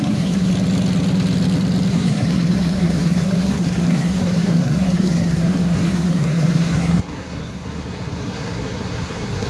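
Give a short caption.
Airboat engine and propeller idling with a steady, loud hum.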